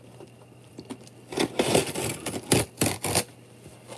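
Cardboard shipping box being torn open by hand: after a quiet start, a run of tearing and scraping strokes from about one and a half seconds in, lasting about two seconds.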